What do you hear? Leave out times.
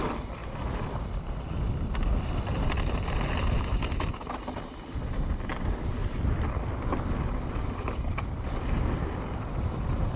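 Trek Slash 9.9 enduro mountain bike descending a rough trail at speed: tyres rumbling over dirt and rocks, with constant clatter and knocks from the chain and frame. Wind buffets the action camera's microphone throughout.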